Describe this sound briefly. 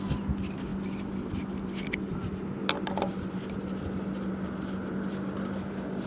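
Screwdriver working at the point cover of an old Briggs & Stratton engine.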